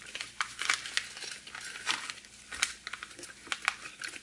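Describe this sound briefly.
Small clear plastic parts bag crinkling as it is handled and opened, a faint run of irregular crackles and small clicks.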